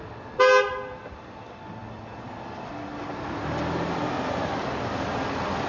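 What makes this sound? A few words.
car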